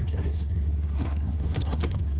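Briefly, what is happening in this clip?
A 4x4's engine running low and steady, heard from inside the cab.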